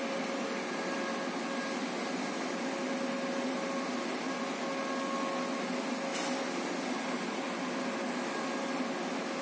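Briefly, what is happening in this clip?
Steady drone of heavy marine machinery with a constant hum, with three brief hisses along the way.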